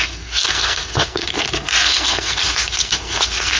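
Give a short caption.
Zipped plastic bag of paydirt being shaken and kneaded to mix it.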